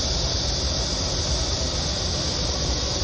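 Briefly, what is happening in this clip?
Steady distant city ambience: a low rumble of traffic under an even, high-pitched hiss.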